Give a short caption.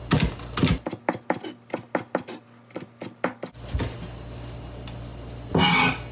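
Chef's knife chopping mitsuba on a plastic cutting board.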